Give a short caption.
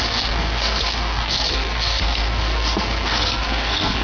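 Carving knife slicing thin chips off a hand-held wooden figure.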